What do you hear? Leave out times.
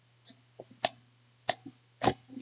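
Scattered sharp clicks of a computer mouse and keyboard.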